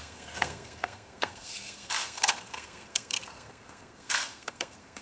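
Old, stiff rolled paper crackling and rustling in short, irregular bursts as gloved hands unroll it and press it flat.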